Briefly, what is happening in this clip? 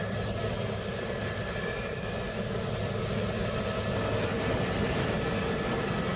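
Jet airliner engines running steadily: an even, unchanging noise with a constant high-pitched whine.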